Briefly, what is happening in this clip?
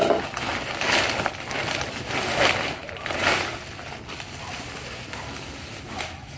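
Irregular rustling and scraping from hands working garden soil.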